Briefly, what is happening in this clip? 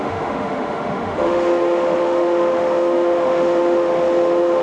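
Fatigue-testing rig running as it loads a component.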